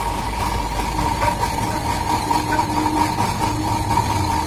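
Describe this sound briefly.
Angle grinder working into the steel of a backhoe boom, running with a steady high whine over the harsh noise of the disc on metal.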